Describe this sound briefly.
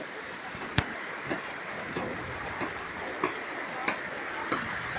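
River water rushing and splashing over rocks and through channels beside a stone footbridge: a steady, even rush. Occasional sharp ticks sound on top of it.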